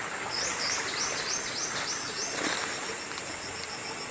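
Forest ambience: insects droning steadily at a high pitch, with a bird singing a quick run of repeated slurred whistled notes from about half a second in to the middle, and one brief knock just after.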